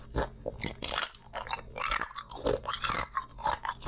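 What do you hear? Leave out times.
Ice being bitten off a tray-shaped block of frozen cubes and chewed: a dense, unbroken run of sharp cracks and crunches.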